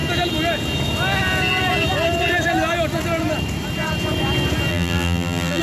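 Raised voices calling out over a loud, steady low rumble of wind and vehicle noise.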